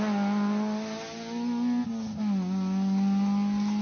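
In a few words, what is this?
rally car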